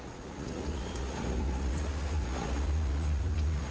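A loud, low rumble that swells about one and a half seconds in and holds.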